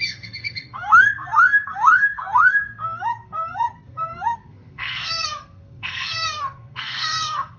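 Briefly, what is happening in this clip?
Khướu mun laughingthrush singing a string of loud whistled phrases. The phrases are made of sliding notes, with runs of quickly repeated notes and short pauses between them.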